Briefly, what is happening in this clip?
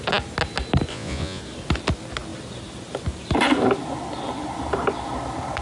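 Irregular sharp clicks and light knocks from handling a DSLR camera body at close range.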